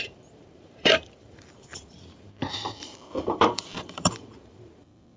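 A Ridge Monkey sandwich-toaster pan and a utensil being handled over a portable camping stove: a few light clicks and knocks, with one sharp click about half a second in, a brief scrape about two and a half seconds in, and a cluster of small clicks after it.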